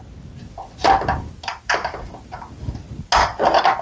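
Hard plastic parts of a Sylvanian Families toy car clicking and knocking as its small steering wheel is pushed into place: a run of short, sharp clicks, the loudest near the end.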